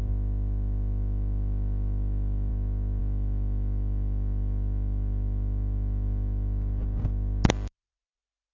Guitar Jack Noises RAW
Sound of a guitar cable patched into my soundcard and then touched with my hands creating a ground loop sound.
This was recorded during the first quarantine period in Italy when stuck at home with a SM57 and a Focusrite Scarlett 2i2.
AC, buzz, current, electricity, ground, noise